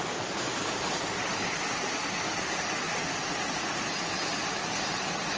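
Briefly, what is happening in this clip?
Steady, even rush of a narrow waterfall about ten-odd metres high plunging into a pool.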